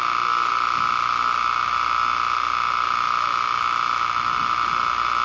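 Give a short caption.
Osma cold espresso machine running during a cold espresso extraction, a steady high-pitched whine with a low hum beneath it.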